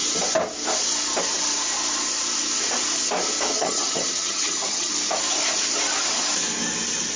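Venison chunks frying in oil in a nonstick pan: a steady sizzle with scattered pops and crackles, the loudest a sharp crack about half a second in.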